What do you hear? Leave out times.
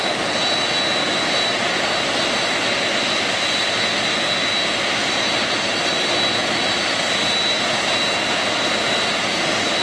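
Boeing 747-400D jumbo jet's four turbofan engines running at taxi power: a steady jet roar with a thin, high-pitched whine held on one note.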